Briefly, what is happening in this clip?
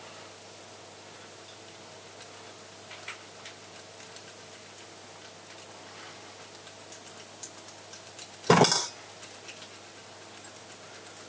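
A fork beating eggs in a stainless steel mixing bowl.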